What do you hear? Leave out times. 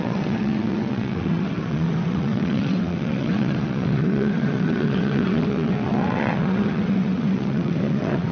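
Off-road vehicle engines, a side-by-side UTV and ATVs, running loudly as they churn through mud. The engine note rises and falls several times as the throttle is worked.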